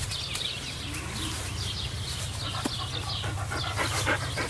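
Labradoodle puppies panting faintly as they play.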